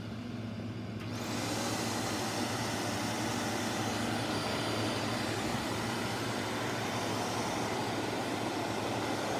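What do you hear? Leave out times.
Shark Navigator Lift-Away Professional upright vacuum cleaner running on a rug.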